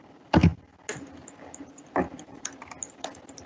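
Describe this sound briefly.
Typing on a computer keyboard: irregular key clicks entering a web address.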